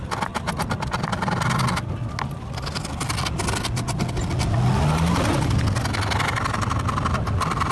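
Hand rasp worked quickly back and forth over the willow of a cricket bat's toe, a fast scraping rhythm of short strokes. A motor vehicle passes about halfway through.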